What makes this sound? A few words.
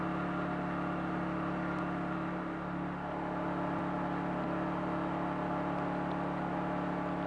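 machine hum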